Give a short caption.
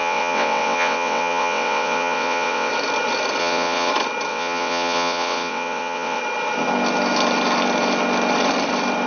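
Grizzly wood lathe motor running with a steady whine as it spins a faceplate-mounted aromatic cedar blank, while a gouge cutting the wood adds a hiss that comes and goes.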